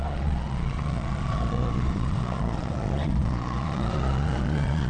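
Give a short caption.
Street traffic: a motor vehicle's engine running nearby as a steady low rumble, with faint voices in the background.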